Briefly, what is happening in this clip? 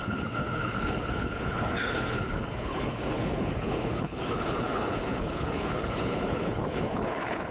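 New York City Subway train pulling into the station alongside the platform, with a steady high-pitched wheel squeal over the rumble and quick clicks of wheels over rail joints.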